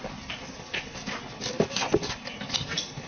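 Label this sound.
tap water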